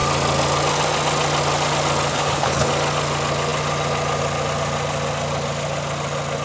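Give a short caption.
The 1965 Morris Minor 1000's 1098cc four-cylinder engine idling steadily.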